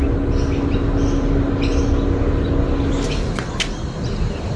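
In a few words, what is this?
bird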